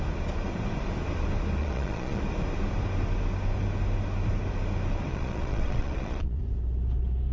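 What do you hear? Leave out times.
Car cabin noise while driving on a snow-covered road: a steady low rumble of engine and tyres.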